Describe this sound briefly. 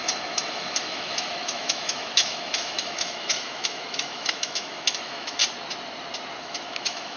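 Two CSX EMD diesel locomotives running light past and away, their engine rumble fading steadily. A run of sharp clicks from the wheels on the rails stands out more and more as they recede.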